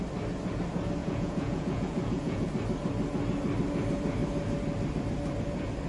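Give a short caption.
Diesel locomotive engine running steadily at close range: a low, even rumble with a constant hum over it.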